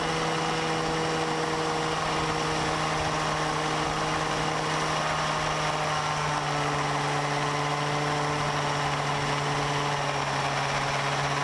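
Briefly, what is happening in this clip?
Small bambino go-kart engine heard from on board the kart while it laps.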